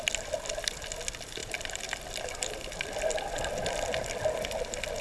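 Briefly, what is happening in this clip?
Underwater sound through a camera's waterproof housing: a steady, muffled rush of moving water, with scattered faint clicks.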